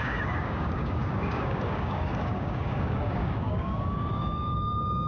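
An emergency vehicle siren winds up about three seconds in and holds a steady wail, over a dense low rumble.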